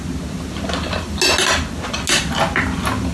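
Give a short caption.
Fork and spoon clinking against a plate while eating.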